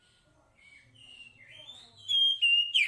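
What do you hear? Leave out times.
Female Oriental magpie-robin (kacer poci) calling to draw a male.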